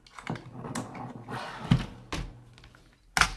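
A pin punch, worked with a hammer, driving the handguard retaining pin out of a Wolf A1 (Type 91) piston AR-15 upper: a few sharp knocks at uneven intervals, the loudest a little past halfway and near the end, with handling rattle between.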